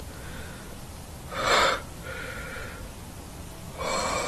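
A wounded man's laboured breathing: two heavy, gasping breaths, about one and a half seconds in and again near the end.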